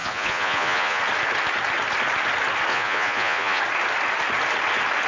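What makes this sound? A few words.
audience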